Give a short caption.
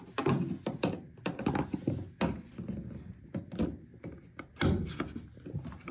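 Plastic drain pump filter of an LG washing machine being handled and pushed back into its housing: irregular knocks, clicks and scrapes of plastic on plastic.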